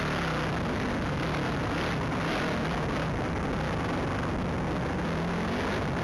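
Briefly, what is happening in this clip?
Dirt bike engine running and changing revs as it is ridden along a trail, heard through a helmet-mounted camera with wind rush over the microphone; loud throughout.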